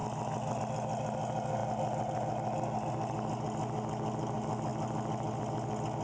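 2004 Pontiac GTO's 5.7-litre LS1 V8 idling steadily through Stainless Works long-tube headers, catless mid pipes and an SLP Loudmouth exhaust, heard close at the dual tailpipes.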